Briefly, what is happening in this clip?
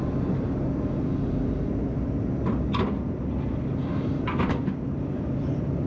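Diesel engine of a tracked earthmoving machine running steadily under load, with scattered metallic clanks and knocks.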